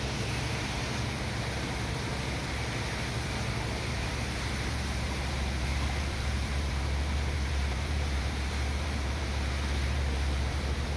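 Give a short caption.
High-pressure water jets from hoses blasting into the wet sand cargo, a steady rushing hiss and splash as the sand is washed into slurry for pumping out. A steady low machine drone runs underneath.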